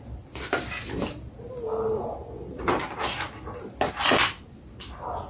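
White board panels of a flat-pack shelf being handled and slotted together: scattered taps and knocks of the boards with rustling of the plastic sheet beneath them, the loudest a sharp clack about four seconds in.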